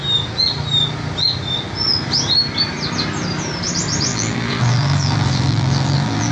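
White-eye (pleci) singing: a busy run of high chirps and short twittering phrases, with a quick series of steeply falling notes around the middle. A low steady hum runs underneath and grows louder about four and a half seconds in.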